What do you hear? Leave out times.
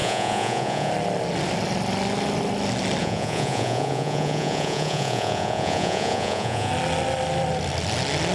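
Demolition derby car's engine, heard from inside the car, revving up and falling back again and again as it accelerates and backs off.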